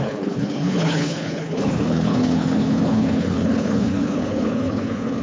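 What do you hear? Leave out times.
Engines of passing road traffic, motorcycles among them, running steadily.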